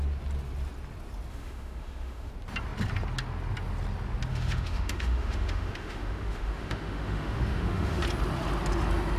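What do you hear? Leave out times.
Street traffic: a car running close by.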